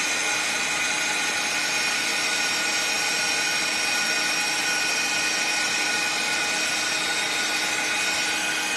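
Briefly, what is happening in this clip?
Craft heat gun running steadily, a constant fan whir with a high whine, melting embossing powder on paper.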